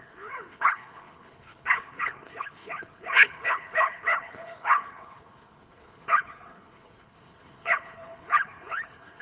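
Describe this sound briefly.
A herding dog barking at cattle in quick runs of short barks, with pauses between the runs.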